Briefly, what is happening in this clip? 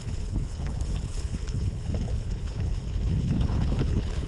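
Wind buffeting the microphone as a Trek Checkpoint SL5 gravel bike rolls fast down a wet gravel road, with the hiss and crunch of its tyres on wet gravel.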